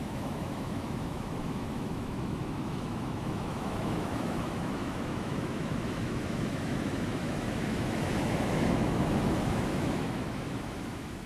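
Steady rushing noise like ocean surf, swelling to its loudest about eight and a half seconds in and then easing off.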